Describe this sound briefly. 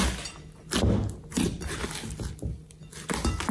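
Hands kneading and pressing a thick mass of slime in a glass bowl.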